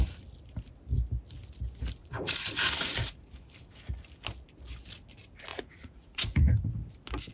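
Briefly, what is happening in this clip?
Collage paper being handled on a tabletop.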